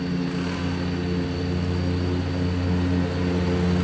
Gießen, Landesgartenschau, Deutschland - Evening lawnmowers
As the evening approaches, lawnmowers start circling the area near our studio. Heavy engines, the men wearing sound proof earphones. This and the songs of the nightinggale are the most prominent sounds around this time of the day. Recorded with a zoomH4N